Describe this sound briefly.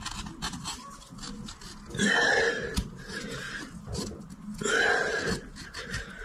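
A fillet knife slicing through gummy shark flesh along the backbone, faint crackly cutting and scraping.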